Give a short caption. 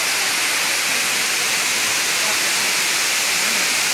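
Steady rushing hiss of falling water from a waterfall, unbroken and even in level.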